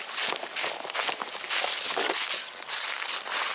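Footsteps crunching and rustling through dry fallen leaves in quick, irregular steps.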